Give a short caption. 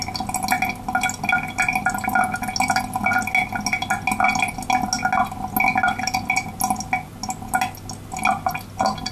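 Water draining down a plughole: a continuous trickle with a ringing, hollow tone and many small irregular drips and plinks.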